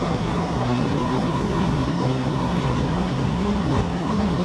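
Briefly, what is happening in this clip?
Westland Lysander's radial engine running, heard from inside the cockpit as the aircraft taxis over grass.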